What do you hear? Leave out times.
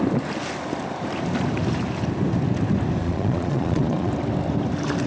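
Personal watercraft engine running as it speeds past close by and moves off, with the rush of its spray and wind buffeting the microphone.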